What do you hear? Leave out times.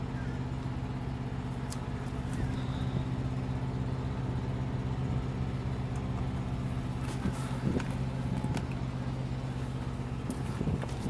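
A diesel semi-truck engine idling with a steady, even drone.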